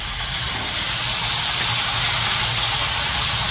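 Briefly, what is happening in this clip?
Large gas burner running under a deg of frying chicken, tomatoes and onions: a steady low rumble with a hiss over it that does not change.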